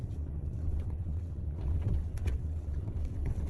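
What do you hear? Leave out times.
A 2001 Jeep Cherokee driving slowly in four-wheel-drive low over loose gravel.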